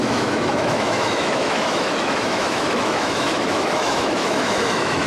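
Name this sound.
freight train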